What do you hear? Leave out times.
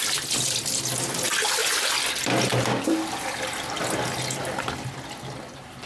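Kitchen tap running in a steady stream into a stainless steel sink, splashing over bunashimeji mushrooms in a plastic colander as they are rinsed, with a couple of brief knocks.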